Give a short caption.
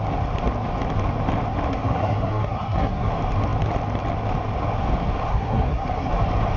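Steady rush of wind over a bike-mounted camera's microphone, mixed with the hiss of road-bike tyres rolling on asphalt at about 40–44 km/h.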